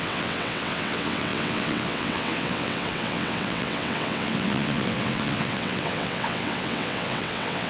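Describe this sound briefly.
Steady rain storm: rain falling in an even, unbroken hiss.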